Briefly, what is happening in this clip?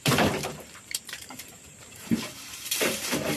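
Hand axe chopping at a tree branch: a series of sharp, irregularly spaced strikes of the blade into wood.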